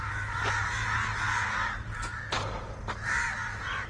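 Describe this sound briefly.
Birds calling harshly and raspily, crow-like caws.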